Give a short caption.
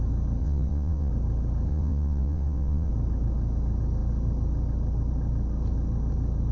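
Steady low rumble inside a car cabin, with a few faint clicks as the touchscreen DVD head unit is pressed.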